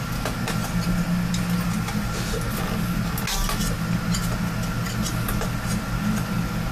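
Handling noise from a monitor's metal-framed mainboard assembly: a few light clicks and one sharper metallic click with a brief ring about three and a half seconds in, over a steady low hum.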